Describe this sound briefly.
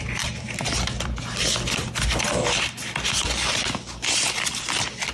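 Paper banknotes and cash envelopes being handled: soft, irregular rustling and crinkling with light clicks as the bills are shuffled and moved between envelopes.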